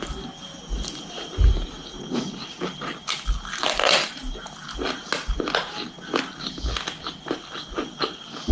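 Close-miked chewing of a mouthful of rice and boiled chicken, with irregular sharp crunches; the loudest is about four seconds in, and another loud crunch comes near the end.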